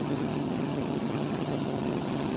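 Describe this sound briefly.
Steady engine and road noise from a vehicle driving at highway speed.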